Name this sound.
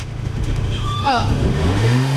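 scooter engine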